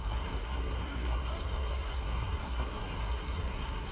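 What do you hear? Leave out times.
Motorcycle on the move: steady engine and road noise under a heavy low rumble.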